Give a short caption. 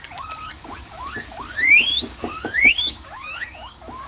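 Guinea pigs wheeking: about four loud, long squeals that each sweep sharply upward in pitch, with many shorter chirping squeaks between them.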